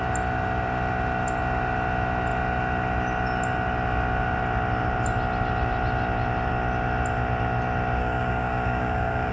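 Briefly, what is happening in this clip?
The truck's on-board air-bag compressor runs with a faint steady hum, filling the rear air bags toward 50 psi to level the loaded truck.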